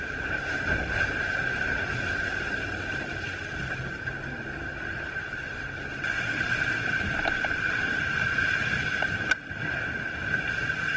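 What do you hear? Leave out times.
IMOCA 60 racing monohull sailing fast in heavy weather: rushing water and wind noise under a steady high whine, with a few sharp knocks from the hull.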